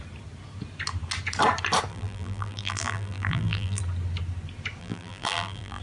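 A piglet slurping milk from a stainless steel bowl: irregular wet smacking and lapping clicks, with one louder sharp knock a little past the middle.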